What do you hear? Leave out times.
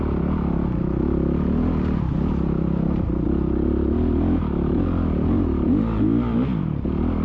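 Enduro dirt bike engine heard from on board while riding, its revs rising and falling with the throttle.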